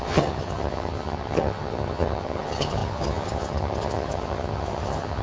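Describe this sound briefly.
Light metallic clinks and clicks as a steel plane blade and its chrome cap are handled and set against each other on a wooden jig. The clicks come at irregular intervals.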